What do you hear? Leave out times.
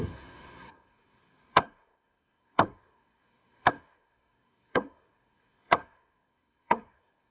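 Wood being chopped.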